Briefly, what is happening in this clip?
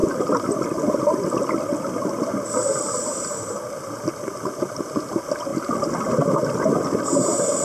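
Underwater sound of a scuba diver's regulator breathing.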